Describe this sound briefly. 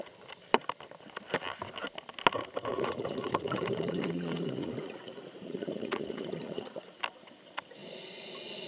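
Scuba diver breathing through a regulator underwater.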